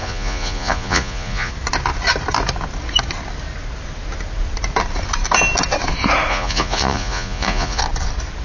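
Irregular clicks, taps and rattles of an air conditioner's electrical disconnect box cover being handled and fitted back onto its box, over a low steady rumble.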